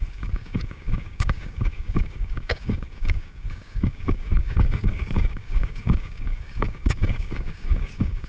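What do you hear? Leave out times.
A runner's footsteps on leaf-covered forest ground, picked up by a GoPro worn on the body: an uneven patter of footfalls with sharp clicks and knocks as the camera jolts with each stride, over a low rumble.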